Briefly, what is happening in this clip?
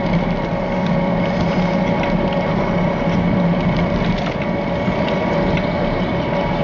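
Steady rolling noise of a bicycle ride: tyres on the road and air rushing past, under a steady hum, with a few light ticks.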